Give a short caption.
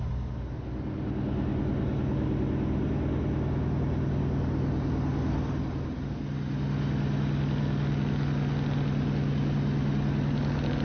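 Kenworth W900 semi truck's diesel engine running steadily at highway speed.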